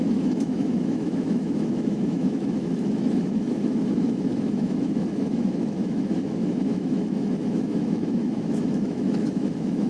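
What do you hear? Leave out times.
Steady airliner cabin noise from the jet engines and rushing air, heard from a window seat over the wing. The flaps are extended, so the aircraft is descending on approach.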